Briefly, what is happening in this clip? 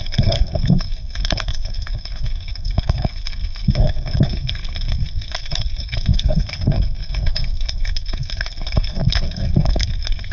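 Underwater ambience heard through a submerged camera: a low water rumble with many scattered sharp clicks and crackles.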